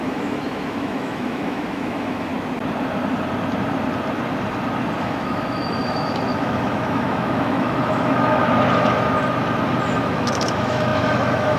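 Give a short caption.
Double-stack intermodal freight train rolling across a steel trestle viaduct.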